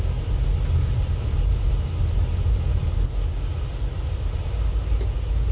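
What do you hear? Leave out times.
Car interior road noise while driving: a steady low rumble of engine and tyres, with a thin steady high-pitched whine throughout.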